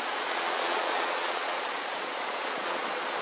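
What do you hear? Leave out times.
Waves breaking and washing onto a beach: a steady surf hiss that swells gently a few times as individual waves break.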